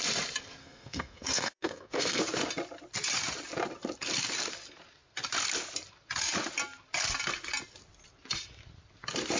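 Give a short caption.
Hand hoe scraping and chopping through dry leaf litter, twigs and soil in repeated irregular strokes, each with crunching and crackling of the dry debris.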